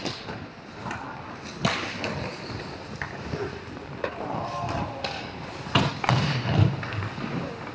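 Ice hockey play on the rink: skate blades scraping and hissing on the ice, with sharp knocks and clacks of sticks and puck, the loudest about two seconds and six seconds in.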